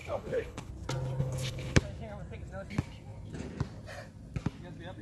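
A basketball bouncing on an outdoor hard court: several separate bounces at uneven intervals, the sharpest about one and a half seconds in, with faint voices beneath.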